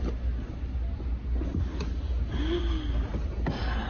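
Background noise of a busy warehouse store: a steady low hum with a few sharp clicks and knocks.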